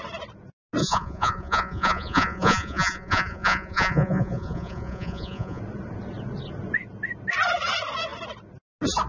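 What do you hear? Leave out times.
Domestic turkey toms gobbling in chorus.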